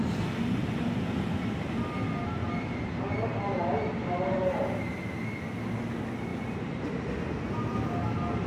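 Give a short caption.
ITX-Cheongchun electric multiple unit pulling into the station and rolling past the platform close by, wheels running on the rails.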